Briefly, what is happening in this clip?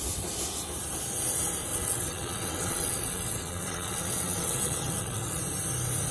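Gas welding torch flame hissing steadily as it heats a cracked cast iron tractor transmission housing.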